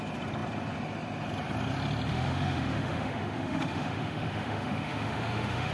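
Heavy diesel engine running steadily, getting louder and shifting in pitch from about one and a half seconds in as it is worked.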